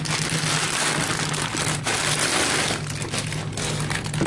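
Clear plastic wrapping crinkling and rustling as hands handle it and pull it open, loudest about two seconds in.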